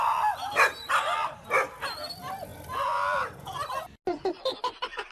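Excited dogs whining and yipping in wavering high-pitched calls, with a few short barks. A quick run of sharp clicks follows near the end.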